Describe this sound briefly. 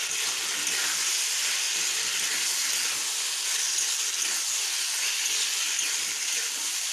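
Boiled pasta sizzling in hot, oily tomato masala in a kadai while it is stirred with a spatula.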